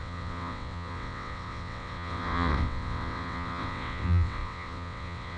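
Small stream rushing over rocks, a steady noisy wash, with two brief louder sounds a little past the middle.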